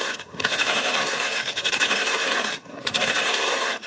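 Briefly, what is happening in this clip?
Chisel cutting a wooden blank spinning on a homemade wood lathe driven by a washing-machine spin-dryer motor: a steady scraping, broken by several short gaps where the tool lifts off the wood.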